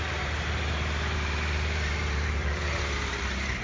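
Daihatsu Feroza 4x4's 2.8 turbo engine running steadily at low revs, a close, low hum that fades a little near the end.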